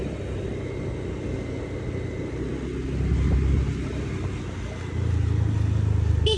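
A vehicle driving along a road: a steady low rumble of engine and tyres that grows louder about four and a half seconds in. A short high chirp comes near the end.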